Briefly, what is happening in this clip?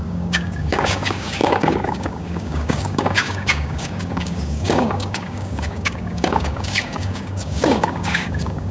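A tennis ball bounced on a hard court by a player getting ready to serve: several sharp knocks at uneven intervals over a steady low arena hum.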